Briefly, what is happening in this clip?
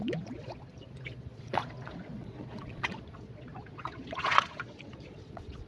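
Water splashing and trickling as a bamboo fishing trap is pulled through the water alongside a wooden canoe.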